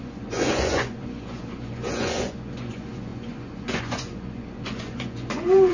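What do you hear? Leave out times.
Spicy jjolmyeon noodles being slurped off chopsticks.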